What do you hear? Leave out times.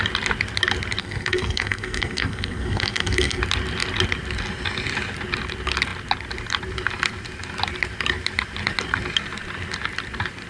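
Irregular sharp ticks of raindrops striking the camera casing, some louder than others, over a faint low rumble from the scooter ride.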